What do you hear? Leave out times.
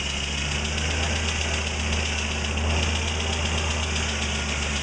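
Belt-driven circular sawmill cutting a log. The big blade runs through the wood as the carriage feeds the log, over the steady drone of the machinery driving the mill.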